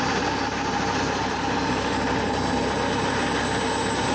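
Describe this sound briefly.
KingTech K80 model jet turbine of a Fly Eagle Jets Rafale RC jet running on the ground.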